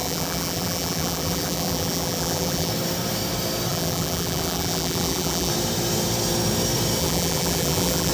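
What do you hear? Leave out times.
Refrigeration condensing unit running during an R-404A refrigerant charge: a steady rushing noise over a low, even hum.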